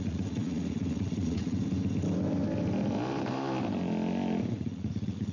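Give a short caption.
Custom Honda Monkey's small four-stroke single engine, fitted with a large aftermarket silencer, running at a pulsing idle.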